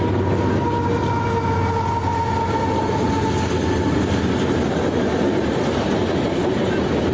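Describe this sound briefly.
Canadian Pacific freight train's open-top gondola cars rolling past close by: a steady rumble of wheels on rail with clickety-clack over the joints.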